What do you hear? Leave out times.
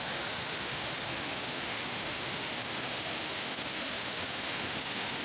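Waterfall: a steady, hissing rush of water pouring down a rock face.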